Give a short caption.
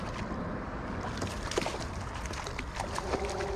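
Tautog (blackfish) splashing and thrashing at the water's surface alongside a kayak as it is landed, with wind buffeting the microphone.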